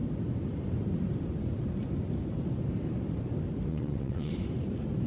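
Wind blowing across the microphone at the beach: a steady low noise.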